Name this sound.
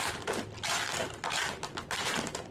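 cereal crunching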